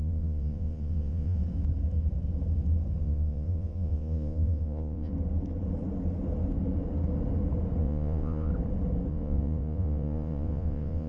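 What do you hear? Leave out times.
Steady wind rumble buffeting a handlebar-mounted GoPro Session on a road bike descending at speed, mixed with road noise from the tyres on asphalt and a steady hum.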